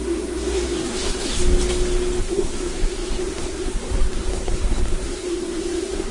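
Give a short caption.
A steady single-pitched tone, like an electrical hum, holding one pitch without a break, over a faint low rumble.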